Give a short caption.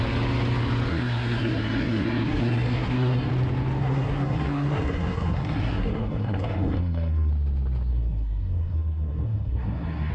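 Nissan enduro race car's engine heard from inside the cabin, running at steady high revs.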